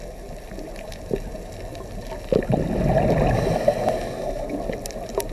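Underwater gurgling of a scuba diver's exhaled breath bubbling out of the regulator, louder from about two and a half seconds in.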